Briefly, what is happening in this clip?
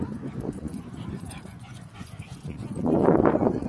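Footsteps crunching on gravel and dirt as someone walks.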